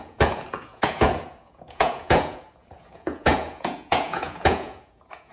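Homemade balloon air cannons, plastic cups with a stretched balloon membrane, fired in quick succession: the balloons are pulled back and let go, giving a string of about nine sharp snaps at uneven intervals, the last few fainter.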